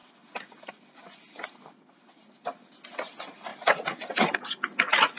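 A quick run of small clicks and taps, sparse at first and thickening into a dense cluster in the last two seconds, ending with a louder knock.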